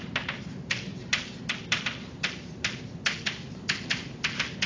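Chalk writing on a blackboard: an irregular run of sharp taps, about four a second, as each stroke strikes the board.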